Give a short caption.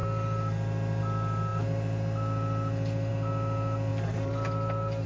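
Truck-mounted crane's engine running steadily to drive the crane as it lifts concrete blocks.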